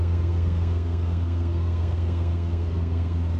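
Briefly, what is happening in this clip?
Cessna 150's four-cylinder Continental O-200 engine and propeller droning steadily in flight, heard from inside the cabin.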